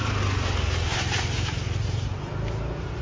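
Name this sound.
traffic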